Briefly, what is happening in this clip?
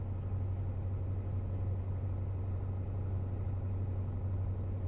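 Piper PA-28's piston engine and propeller droning steadily, heard inside the cabin.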